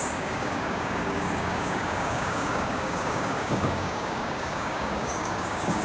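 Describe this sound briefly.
Steady rushing outdoor background noise with faint, high-pitched bird chirps in short quick series a few times, and a few soft low knocks.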